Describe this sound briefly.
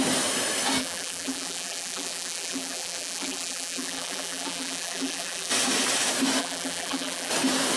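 LNER A3 Pacific steam locomotive Flying Scotsman standing at rest, steam hissing steadily.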